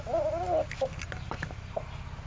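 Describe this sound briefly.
Chickens clucking in short calls.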